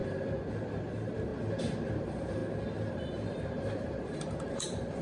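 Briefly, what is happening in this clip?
Steady low workshop hum with a few light clicks and knocks as a compression tester's hose is unscrewed from one spark plug well and fitted into the next.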